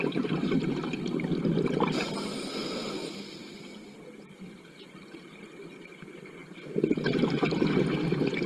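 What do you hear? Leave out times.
Scuba diver breathing through a regulator underwater: two long rushes of exhaled bubbles.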